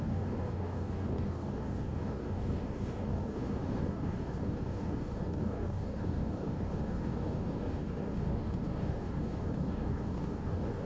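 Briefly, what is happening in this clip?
Detroit Diesel Series 60 diesel engine of a 2001 MCI D4000 coach running steadily under way, heard from the rear seat inside the bus as a low, even drone.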